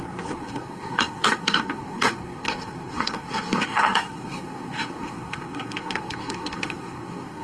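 Scattered light clicks and taps of hands handling a Blackview mini PC's plastic bottom panel and a screwdriver, with a quick run of clicks about three and a half seconds in. Only faint handling noise follows.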